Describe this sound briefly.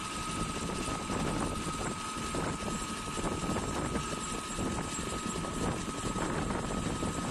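Small engine of a wheeled concrete-pipe cutting machine running steadily at idle, a dense, even chugging with a thin constant whine above it.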